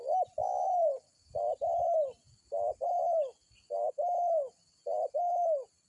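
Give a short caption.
Spotted dove (tekukur) cooing: repeated rolling coos in phrases.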